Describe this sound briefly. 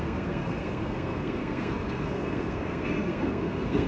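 An R160A New York subway car running through a tunnel, heard from inside the car: a steady rumble of wheels on rail with a few clicks.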